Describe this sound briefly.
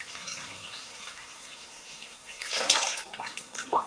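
Water poured from a jug into a glass bowl of raw pigeons.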